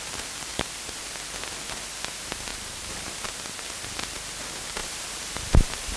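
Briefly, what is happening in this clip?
Steady hiss of a silent film transfer with no recorded soundtrack, dotted with faint ticks. Three short low thumps stand out.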